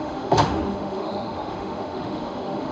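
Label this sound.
clack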